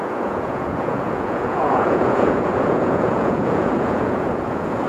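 Ocean surf breaking and washing up the beach, swelling about two seconds in and then easing off.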